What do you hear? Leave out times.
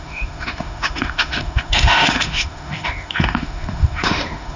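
Tennis ball struck by rackets and bouncing on a hard court during a rally.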